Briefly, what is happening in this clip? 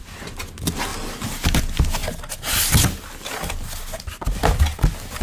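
Cardboard shipping case being torn open by hand, with ripping, scraping and rustling of cardboard and thunks as the shrink-wrapped boxes inside are handled and set down.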